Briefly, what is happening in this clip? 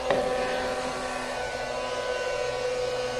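Small electric motor and fan of a homemade plastic-bottle vacuum cleaner running with a steady whine.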